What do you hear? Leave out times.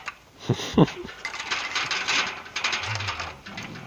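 Puppies play-fighting on concrete: scuffling, scratching and rustling throughout.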